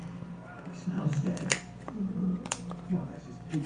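Glossy baseball trading cards that are stuck together being peeled apart by hand, with sharp cracks as they separate, two of them about a second apart in the middle; the sticking comes from the cards' glossy surfaces bonding together.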